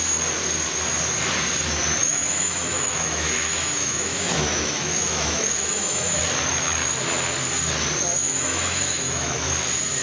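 Align T-Rex 500 electric RC helicopter flying aerobatics: a loud, high-pitched whine from the electric motor and pinion gearing that wavers slightly in pitch as the load changes, over the steady sound of the spinning main rotor.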